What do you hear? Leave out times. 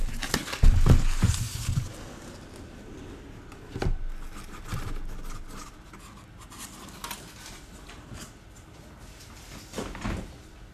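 Packaging of a sealed case of trading-card boxes being torn open by hand.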